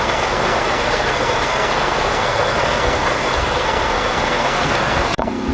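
Machinery running steadily with a faint hum, then a sudden change about four and a half seconds in to a few sharp knocks.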